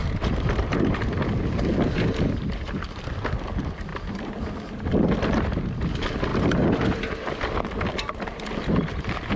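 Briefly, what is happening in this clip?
Mountain bike riding down a rough dirt forest trail: wind buffeting the microphone over the tyres rolling on the dirt, with a constant clatter of knocks and rattles from the bike as it runs over roots and bumps.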